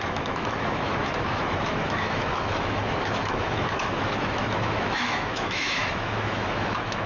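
Steady road traffic noise with a low hum, swelling briefly with a hiss about five and a half seconds in.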